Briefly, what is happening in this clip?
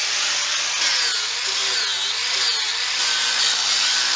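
Electric power tool working a piece of tamarind wood, running continuously with its pitch wavering up and down as the load changes, over a steady low hum.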